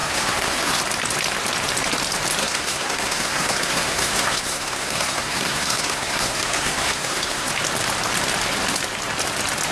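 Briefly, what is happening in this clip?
Steady, heavy rain falling, a dense hiss of countless small drop hits.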